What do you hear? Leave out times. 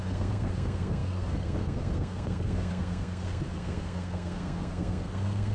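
Motorboat engine running at steady speed, its low hum stepping slightly up and down in pitch a few times, under wind buffeting the microphone and the rush of water.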